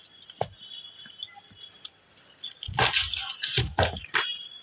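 Cats shifting in a cardboard box: a few short scuffs of fur and paws against cardboard, loudest about three and four seconds in, with a faint click about half a second in.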